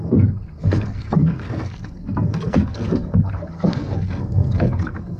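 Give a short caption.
Wooden oars working in metal rowlocks as a small rowing boat is rowed backwards.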